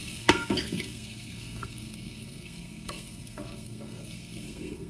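Soy-sauce, onion and garlic sauce sizzling in a frying pan over a gas flame, stirred with a ladle that knocks against the pan. The sharpest clinks come about half a second to a second in, with fainter knocks after.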